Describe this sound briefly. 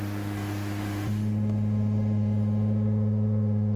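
Chevrolet 230 inline-six engine running steadily just after firing up for the first time following a rebuild.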